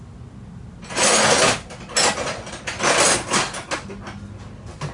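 Metal hand tools clattering in three loud bursts of about half a second each, the first about a second in, with a few lighter clinks afterwards, as a wrench is picked out from among other tools.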